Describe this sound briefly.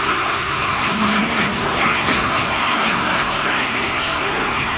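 Model 0-4-0 tank engine running at speed around the layout, its small electric motor, a replacement for one that had seized, whirring steadily as the locomotive and its freight cars roll along the track.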